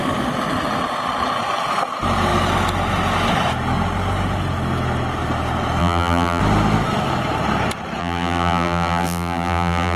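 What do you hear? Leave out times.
Semi truck's diesel engine running, its pitch rising and falling several times as the engine speed changes.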